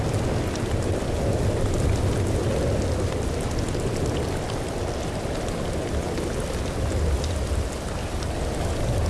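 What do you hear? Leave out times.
Waterfall.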